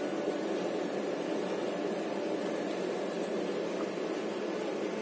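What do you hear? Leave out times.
Steady background noise.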